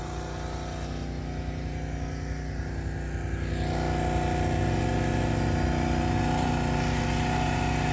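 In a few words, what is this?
ATV engine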